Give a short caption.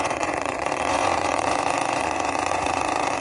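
Small two-stroke weed-trimmer engines of a six-engine RC pulling tractor running steadily, while a handheld electric starter is used to start more of them.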